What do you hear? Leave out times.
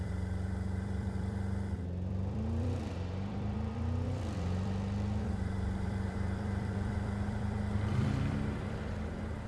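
Porsche Cayenne Turbo E-Hybrid's twin-turbo V8 exhaust, running at a steady idle with several short revs, each a quick rise and fall in pitch.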